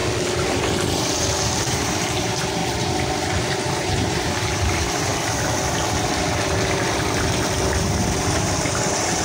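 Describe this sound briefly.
Steady running, trickling water, with a few light knocks over it.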